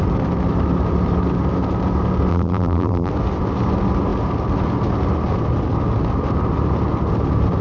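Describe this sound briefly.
Motorcycle engine running steadily at an even, unchanging speed while riding, with no revving.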